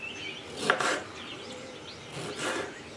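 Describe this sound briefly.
Kitchen knife cutting cherry tomatoes into wedges on a cutting board.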